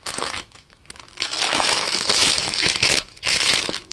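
Clear plastic packaging crinkling as it is handled, in three spells: a short rustle near the start, a long stretch of crinkling in the middle, and a short rustle near the end.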